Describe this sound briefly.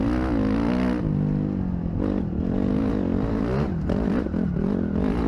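Dirt bike engine heard from the rider's helmet, revving up and dropping back over and over as the rider works the throttle and shifts gears.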